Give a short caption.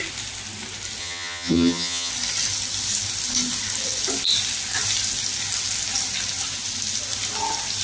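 Lemon pickle paste being stirred with a spoon into warm mustard-seed oil in a nonstick kadai.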